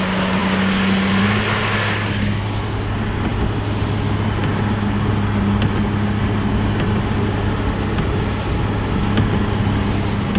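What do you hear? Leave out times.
Truck engine running steadily under load while driving through a mud flow.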